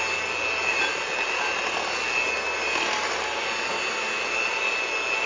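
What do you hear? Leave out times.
KitchenAid Ultra Power electric hand mixer running steadily with a thin high whine, its beaters churning egg yolks, sugar and cornstarch in a glass bowl.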